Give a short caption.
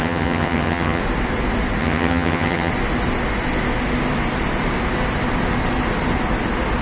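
Truck engine running steadily with road and tyre noise, heard from inside the cab while driving through a road tunnel.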